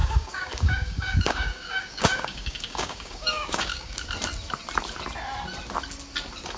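Free-range chickens calling, a run of calls mostly between about a half and three and a half seconds in, with a few sharp clicks.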